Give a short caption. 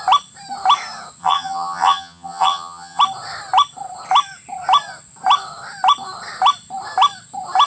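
Watercock calling.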